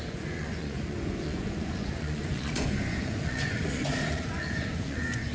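Workshop background: a steady low rumble, like traffic outside, with a few sharp knocks about three seconds in, four seconds in and near the end.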